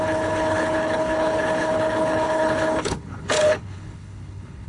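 Epson L-series EcoTank inkjet printer running a print-head cleaning cycle, its motor giving a steady whine that cuts off about three seconds in. A brief loud burst follows a moment later, then only a faint hum.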